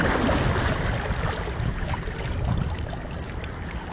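Shallow seawater sloshing and splashing around a person's hands and legs as a snook is held in the water and let go, loudest in the first second and then easing off.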